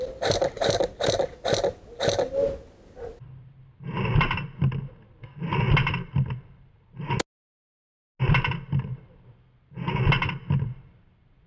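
Five sharp airsoft rifle shots about half a second apart, fired in quick succession. Then come five longer, duller repeated sounds about every two seconds over a low hum, played back with the replay of the shots.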